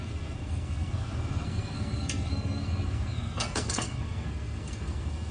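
Sharp metallic clinks and taps as brake pads and caliper parts are handled and fitted at a car's front disc brake, the loudest a quick cluster a little past halfway, over a steady low hum.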